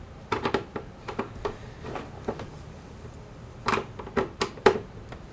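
Irregular sharp clicks from a captive screw on the back cover of a Lenovo ThinkCentre E73z all-in-one, being turned after it has come loose, with some of the clicking from the case easing away from the back panel. The loudest few clicks bunch together in the second half.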